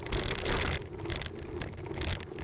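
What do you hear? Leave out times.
Motor vehicle engine running steadily at low speed, with wind buffeting the microphone.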